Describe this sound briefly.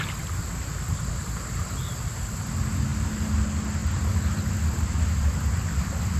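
Outdoor river ambience.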